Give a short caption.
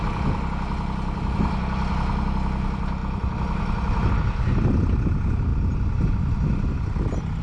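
Truck engine idling steadily with a low hum, with wind buffeting the microphone.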